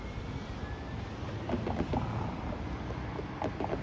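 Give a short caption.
Light-rail streetcar pulling away along street track: a rising electric motor whine as it accelerates, with sharp wheel clicks and knocks from the rails over a steady rumbling noise.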